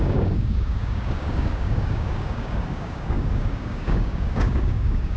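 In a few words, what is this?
wind noise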